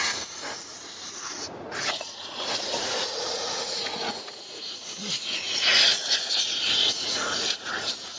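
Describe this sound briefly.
Aerosol foam cleaner hissing from a spray can onto turbocharger housings in long spurts with a few short pauses, loosening carbon deposits so the parts can be cleaned and reused.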